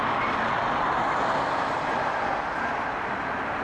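Twin GE90 turbofan engines of a Boeing 777 freighter running at low taxi power: a steady jet noise, strongest in the midrange, easing slightly after the first second or so.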